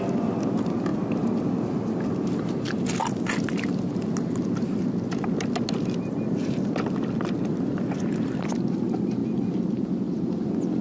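Hands pressing and packing wet mud, with a few scattered wet squelches and crunches over a steady low background noise.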